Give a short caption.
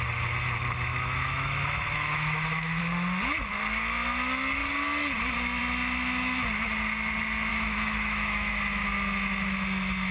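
2008 Yamaha R1's inline-four engine running at road speed, its pitch sinking and rising slowly with the throttle and jumping sharply a few times. Wind rushes steadily over the microphone throughout.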